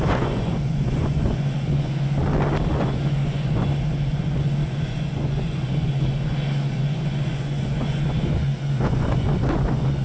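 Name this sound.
ship engine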